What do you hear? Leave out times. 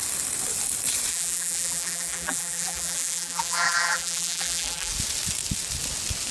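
Masala-coated catfish steaks sizzling on a hot iron griddle over a wood fire, a steady hiss with small clicks.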